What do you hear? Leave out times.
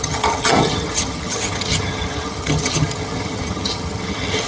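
A wood chisel, pushed and levered by hand, clears the waste between saw kerfs in a pine board. Pieces break away with sharp cracks, four of them loud and many lighter, and the blade scrapes along the wood in between.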